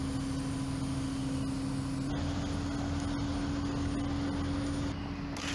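Crane engine running steadily while the mast is held and lowered, a level drone whose pitch steps up slightly about two seconds in and drops back about five seconds in. A brief rustle comes near the end.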